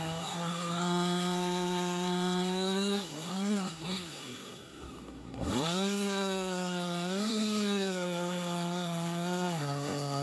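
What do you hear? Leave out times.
Husqvarna 560XP two-stroke chainsaw with a ripping chain, running at full throttle in three spells. Its pitch sags and recovers as it cuts into wood. Between spells the engine drops back to idle.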